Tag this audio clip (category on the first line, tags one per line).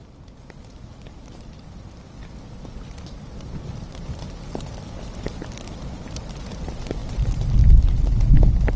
Soundscapes > Nature
Storm
Lightning
Thunderstorm
Weather
Rain
Thunder